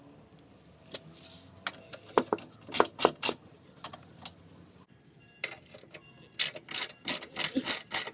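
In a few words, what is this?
ratchet wrench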